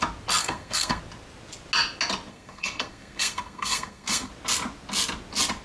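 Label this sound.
ratchet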